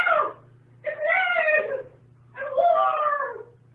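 Three drawn-out, high-pitched, meow-like cries, each up to about a second long, each sliding down in pitch at its end.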